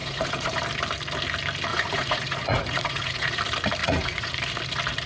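Breaded cod fillet frying in hot oil in a stainless steel skillet: a steady crackling sizzle of bubbling grease. Two sharp knocks cut through it, about two and a half seconds in and again a second and a half later.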